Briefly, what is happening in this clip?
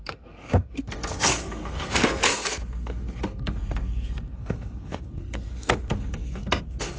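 Shopping-cart handling noise: a red plastic cart rattling.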